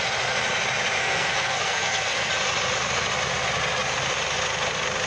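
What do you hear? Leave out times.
Helicopter hovering low over the river: a loud, steady rush of rotor and engine noise with a faint steady whine.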